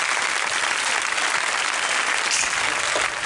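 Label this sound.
audience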